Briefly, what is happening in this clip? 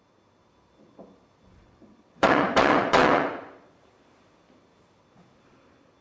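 Loud knocks on a heavy wooden door: three in quick succession.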